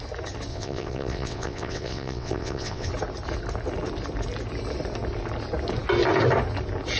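Thick cream sauce with penne and mushrooms simmering in a frying pan, a soft steady crackle of small bubbles popping. Near the end come two short, louder bursts of noise.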